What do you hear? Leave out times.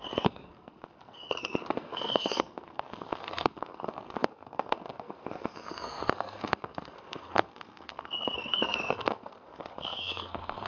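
Fireworks and firecrackers going off all around in a dense, continuous crackle of bangs.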